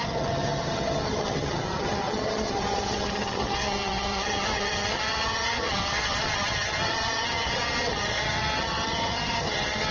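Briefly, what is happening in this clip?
A 125 cc two-stroke KZ shifter kart engine at racing speed, heard close up from the onboard camera. Its pitch climbs and falls over and over as it accelerates out of corners and slows for them.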